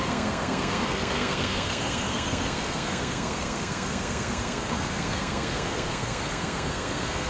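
Steady, loud rushing noise of city traffic with wind on the microphone, with no clear separate event standing out.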